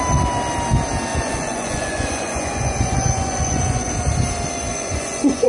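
Homemade jet engine spinning down: a thin whine that falls steadily in pitch over a low rumbling haze.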